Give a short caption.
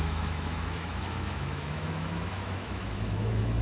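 A motor vehicle engine running close by.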